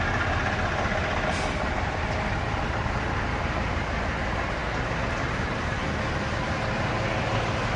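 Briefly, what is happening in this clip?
Mercedes-Benz 1622 tipper truck's diesel engine idling steadily.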